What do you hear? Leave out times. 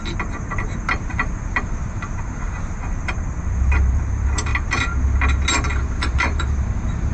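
Steel bolts clinking and tapping against a metal spring bracket as they are fitted by hand: irregular metallic clicks, several at a time, throughout.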